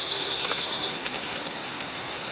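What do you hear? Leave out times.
Dawn chorus in the woods.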